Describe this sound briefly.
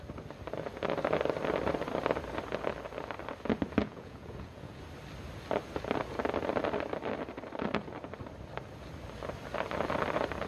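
Aerial fireworks bursting and crackling in quick succession, the volleys swelling and easing in waves, with a few sharper single bangs standing out.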